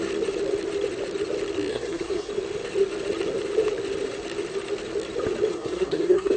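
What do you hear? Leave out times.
Underwater ambience picked up by a camera filming beneath the surface of a lake: a steady muffled hum with fine crackling and a few light clicks and knocks.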